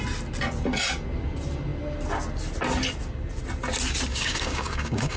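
Scattered clicks and knocks of hard plastic and a metal screwdriver as a Ricoh MP 401/402 drum unit is handled during reassembly. There are about half a dozen separate sharp clacks at irregular intervals.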